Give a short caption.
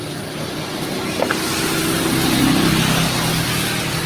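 Motorcycles passing on a wet road: engine hum and tyre hiss swell and fade several times.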